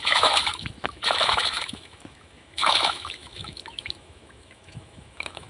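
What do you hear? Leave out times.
Hands sloshing and splashing in shallow muddy water, groping through the mud for freshwater snails, in irregular bursts with scattered short clicks.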